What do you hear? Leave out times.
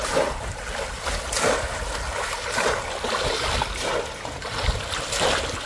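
Shallow floodwater splashing and sloshing as a man wades through a flooded paddy.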